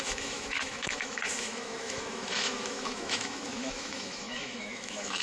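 Honey bees (Apis cerana indica) buzzing steadily around an opened colony. A quick cluster of sharp clicks and knocks comes about half a second in.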